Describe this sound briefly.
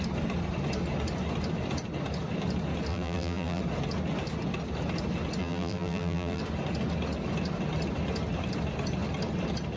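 Screw thread-rolling machine running, fed from a hopper of screw blanks: a steady, fast rattling and clicking of blanks and moving parts over the hum of the belt-driven drive.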